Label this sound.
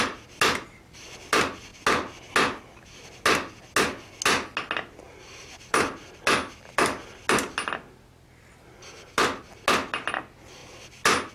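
hammer on anvil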